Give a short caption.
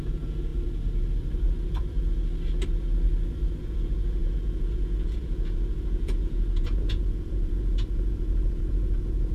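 Steady low rumble of a DB Class 612 diesel railcar running along the line, heard from inside the car: underfloor diesel engine hum and wheels on the track, with scattered light clicks.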